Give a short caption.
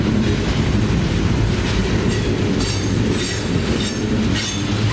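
Freight train tank cars rolling past at close range: a steady heavy rumble of steel wheels on rail.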